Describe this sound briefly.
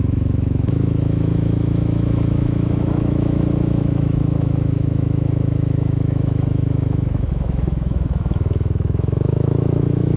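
Small motorcycle engine running under way.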